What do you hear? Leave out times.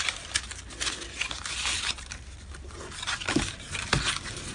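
Cardstock being folded and creased along its score lines: faint, irregular paper crackles and rustles.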